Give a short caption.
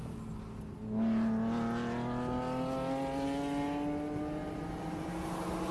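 A stock 2019 Mazda Miata's 2.0-litre four-cylinder engine, heard from inside the cabin at track pace over road and wind noise.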